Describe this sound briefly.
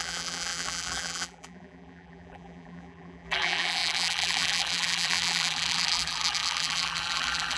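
A MIG welder crackles and buzzes steadily as it lays a bead on the steel trailer tongue.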